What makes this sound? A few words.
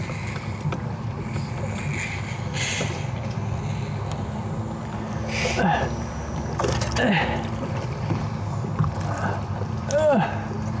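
human voice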